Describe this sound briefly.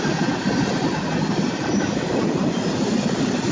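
Freight cars of a manifest train rolling past close by: a steady loud rumble and rattle of steel wheels on the rails.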